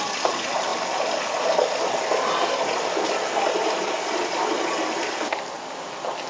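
A flock of pigeons pecking grain off concrete: a dense, irregular patter of small pecks and shuffling feet. Under it runs a steady high hiss that cuts off suddenly near the end.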